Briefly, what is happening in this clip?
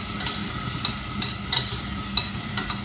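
Raw rice sizzling as it is stir-fried in oil with sliced ginger, with repeated clicks and scrapes of the stirring utensil against the pan.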